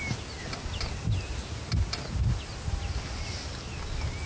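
African elephant herd moving and feeding through tall grass: low thuds and rustling, the loudest about two seconds in with a sharp click, while birds call with short arched whistles in the background.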